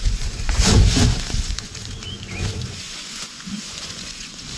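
Black rhinoceros moving through dry grass right over the microphone: grass rustling and heavy low thuds, loudest about a second in, then easing off as it moves away.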